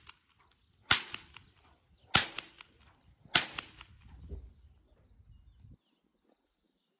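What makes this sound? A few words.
whip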